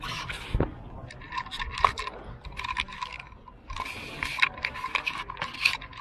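Small hard objects clinking and rattling as they are handled, in quick irregular clicks.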